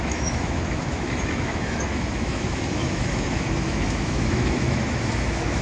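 Steady street ambience: an even hiss of road traffic, with no single vehicle standing out.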